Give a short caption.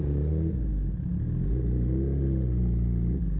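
Suzuki GSX-R1000's inline-four engine running under way, its pitch rising and falling again and again as the throttle is opened and closed through the ride.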